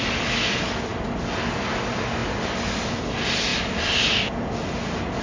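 Steady hiss with several short, louder hissing swells that come and go every second or two.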